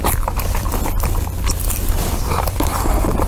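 Close-miked eating sounds: a person chewing a soft, creamy cake, with many small irregular wet mouth clicks. A metal spoon scoops from the tray.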